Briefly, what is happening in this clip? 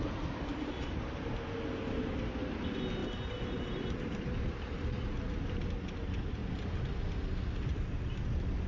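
Wind and road noise from riding an electric scooter through city traffic: a steady, fluttering low rumble on the microphone under the hiss of surrounding cars.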